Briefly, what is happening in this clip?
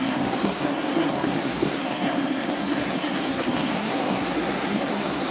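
Shallow stream trickling and splashing over rocks into a still pool, a steady watery hiss.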